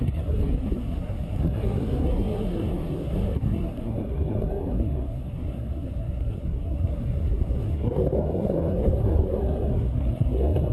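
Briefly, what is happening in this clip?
Steady wind rush from the airflow buffeting the camera microphone in paraglider flight, a low rumble that swells and eases without a break.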